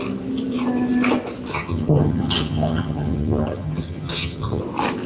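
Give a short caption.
A person eating string hoppers with dried-fish curry by hand.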